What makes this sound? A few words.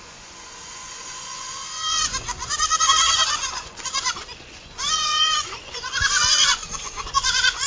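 goat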